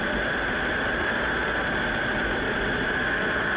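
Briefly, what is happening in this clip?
Motorcycle engine accelerating from a stop.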